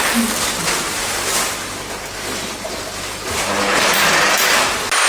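Electric drill running against a metal wall bracket, boring into the wall in two pushes with an easing between them. Near the end it gives way abruptly to a steady hiss.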